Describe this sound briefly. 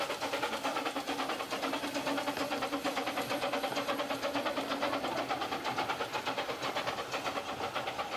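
A 12¼ in gauge Exmoor-built steam locomotive running with its train.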